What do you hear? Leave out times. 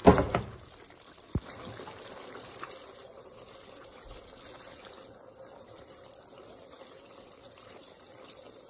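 Thick mutton curry gravy simmering and bubbling in a pan, a steady low bubbling hiss.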